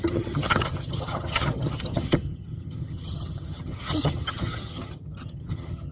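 Rustling and scraping handling noise as paper and the camera are moved about on a table, with scattered light clicks and knocks.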